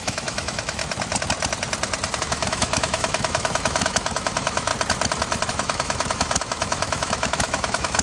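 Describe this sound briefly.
Yanmar L35 air-cooled single-cylinder diesel engine running steadily, its firing strokes a rapid, even beat.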